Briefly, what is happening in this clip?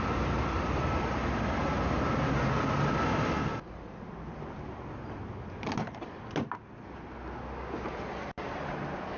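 Steady outdoor vehicle and traffic noise with a low rumble and a constant thin whine. After a sudden drop to a quieter background, two sharp clicks sound close together, like a car door latch being opened.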